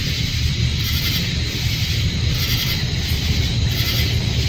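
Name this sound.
insects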